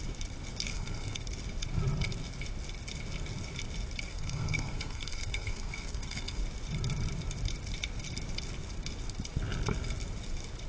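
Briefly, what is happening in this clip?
Underwater sound picked up by an action camera in its waterproof housing: a steady fine crackling hiss.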